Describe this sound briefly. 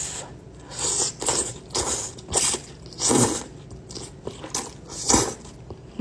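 Thick udon noodles slurped from a bowl of soup.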